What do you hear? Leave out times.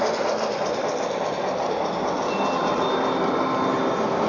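LGB G-scale (1:22.5) model steam locomotive and coaches running past, a steady whir of the locomotive's electric motor and gears with the wheels rolling on the rails.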